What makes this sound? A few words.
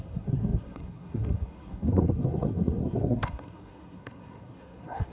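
tennis ball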